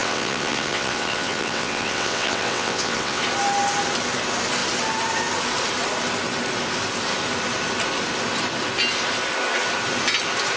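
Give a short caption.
Steady industrial machinery noise from a hot coil-spring winding machine.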